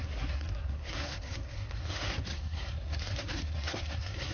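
Steady low wind rumble on the microphone, with irregular close crackling and crunching noises and a sharp click about four seconds in.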